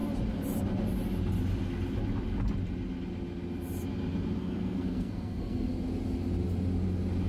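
Hydraulic excavator's diesel engine and hydraulics running steadily while the arm works, heard from inside the operator's cab, with a single sharp knock about two and a half seconds in.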